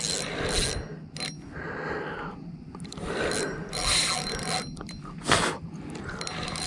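Spinning reel working in a string of short, irregular mechanical bursts while a channel catfish pulls against the line.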